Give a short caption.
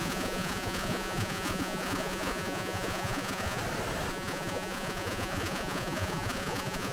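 Steady rushing and splashing of a waterfall heard close by, water pouring over rock into the pool below.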